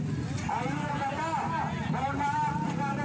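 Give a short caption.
A man's voice amplified through a handheld microphone and horn loudspeakers, talking steadily, over the chatter of a crowd.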